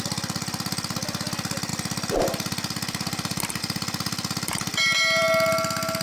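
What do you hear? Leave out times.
A small engine running steadily with an even, rapid pulse.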